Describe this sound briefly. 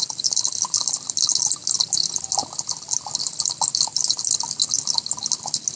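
Water from a small homemade fountain falling in thin streams from holes in a plastic box into a tub of water below, dripping and splashing.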